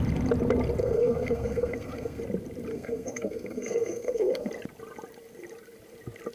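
Underwater sound picked up through an action camera's waterproof housing: muffled water rushing and sloshing, with scattered clicks and a steady faint hum. It grows quieter about five seconds in and cuts off abruptly just before the end.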